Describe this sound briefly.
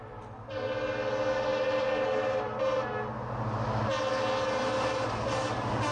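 EMD WDP4 diesel locomotive sounding its multi-tone horn at speed.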